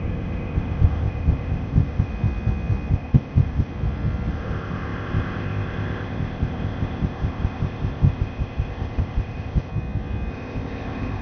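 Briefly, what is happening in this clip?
Airliner engines at high power heard inside the cabin during the takeoff run: a loud, steady rumble with a steady whine over it, and uneven bumps coming through from the runway.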